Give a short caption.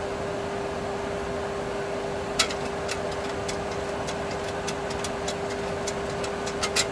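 Steady cockpit background noise in a Boeing 737 Classic flight simulator: an even rushing hum with a constant mid-pitched tone underneath.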